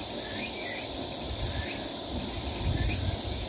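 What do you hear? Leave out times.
Late-summer insect chorus.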